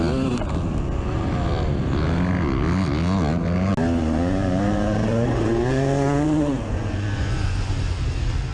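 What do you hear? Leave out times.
Two-stroke dirt bike engine revving hard under acceleration, its pitch climbing and dropping again and again as the rider opens the throttle and shifts gears around the track.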